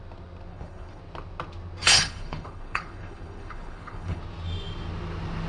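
Dough being handled and rolled out with a wooden rolling pin on a marble counter: a few light knocks and one louder knock about one and a half seconds in, then a soft rubbing from the rolling that grows louder near the end.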